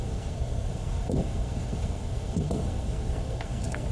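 A few light knocks and clicks as a drone frame with its motors is handled and turned over on a rubber work mat: one knock about a second in, two close together a little past halfway, then a few faint ticks. A steady low hum runs underneath.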